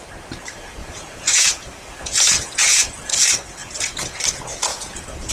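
Paper slide of a homemade paper H&K USP pistol model being worked along its paper frame: four short scraping swishes of paper on paper between about one and a half and three and a half seconds in, with lighter rustles and ticks around them.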